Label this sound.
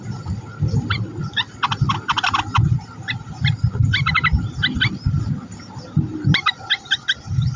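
baby bird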